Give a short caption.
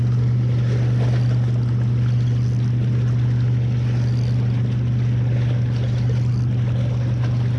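Steady low drone of a boat engine running on the lake, unchanging throughout, over small waves lapping against shoreline rocks.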